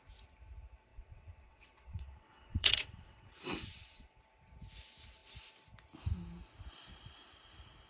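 Colored pencils and paper being handled on a desk: a few sharp clicks and taps as a pencil is set down and picked up, a short rustle as the page is shifted, then light scratching of a pencil stroking the paper near the end.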